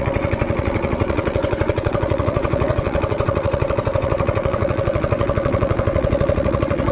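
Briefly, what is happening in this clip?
Single-cylinder diesel engine of a portable generator set running steadily with a fast, even chugging beat, powering a submersible borewell pump.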